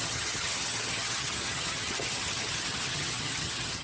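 Stir-fried Hakka noodles sizzling steadily in a hot pan over a high flame while being tossed with a spatula.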